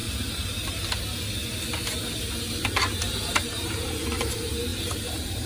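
Steel scraper chopping chicken nuggets on a metal stall counter: scattered sharp taps and clicks at an uneven pace, over a steady low rumble in the background.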